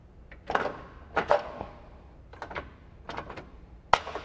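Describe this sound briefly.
Metal suspension parts being worked into place by hand: about five sharp knocks and clanks as the hub is tipped and the radius rod and its bolt are lined up, some ringing briefly.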